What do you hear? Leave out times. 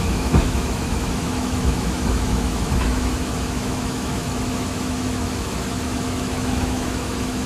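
Inside a Siemens LRV4 light-rail car as it runs: a steady low rumble from the wheels and track under a constant hum.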